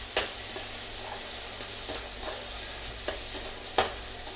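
Chopped onion, green chillies and curry leaves sizzling in hot oil in a kadai, stirred with a perforated metal spoon. The spoon scrapes and taps against the pan several times, the loudest tap about four seconds in.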